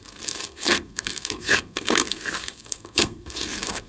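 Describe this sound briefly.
Slime being squeezed and stretched by hand.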